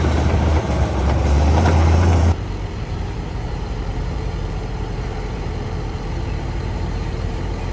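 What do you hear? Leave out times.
Heavy diesel construction machinery running.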